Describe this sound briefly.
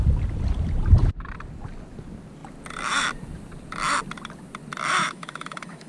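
Water and wind noise around a fishing kayak at sea.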